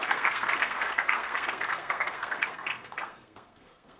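Audience applauding, fading out about three seconds in.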